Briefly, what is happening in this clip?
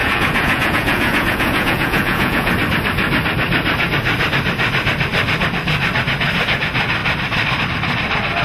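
Two C38 class 4-6-2 Pacific steam locomotives, 3801 and 3830, double-heading a passenger train and working hard, their exhaust beats coming in a rapid, continuous chatter with hissing steam.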